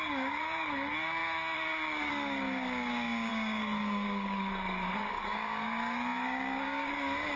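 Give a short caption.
2009 Honda CBR1000RR superbike's inline-four engine under race load, its revs rising and falling several times as the rider accelerates and rolls off the throttle.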